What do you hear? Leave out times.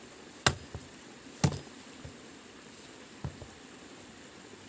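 Wood being chopped or struck by hand: about eight sharp blows at uneven intervals.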